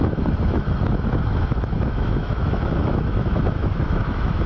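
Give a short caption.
Loud, steady wind rush buffeting the microphone of a scooter-mounted camera, on a Honda ADV150 riding at about 60 km/h.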